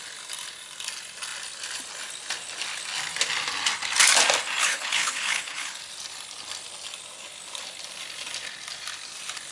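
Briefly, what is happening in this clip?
Motorised TrackMaster Thomas toy engine running on plastic track: a steady rattling whir of its small motor and gears.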